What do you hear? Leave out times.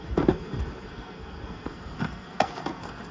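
A beard trimmer's cardboard box being opened and handled.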